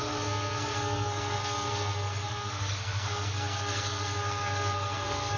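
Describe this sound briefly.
WDP4D diesel locomotive's two-stroke V16 engine working hard as it hauls a passenger train past, its low roaring hum growing louder as it draws near.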